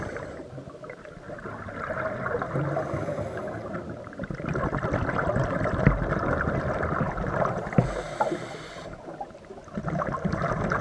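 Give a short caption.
Scuba breathing underwater through a regulator.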